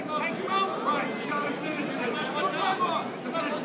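Chatter of many spectators' voices overlapping in a large indoor hall, with no single voice standing out.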